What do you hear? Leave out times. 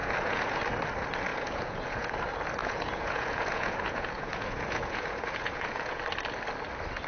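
Bicycle rolling along a narrow gravel path: steady tyre noise on the grit, with scattered small clicks and rattles from the bike.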